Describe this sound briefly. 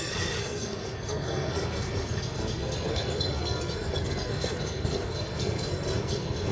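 Freight train of loaded flatcars rolling past, a steady rumble of wheels on the rails.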